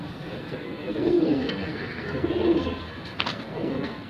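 Domestic pigeons cooing softly, three low coos spread over a few seconds.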